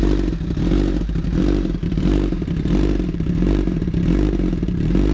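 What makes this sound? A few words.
motorcycle engine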